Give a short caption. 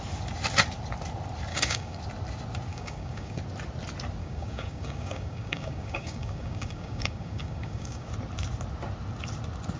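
A doe deer eating feed off the ground, crunching and chewing.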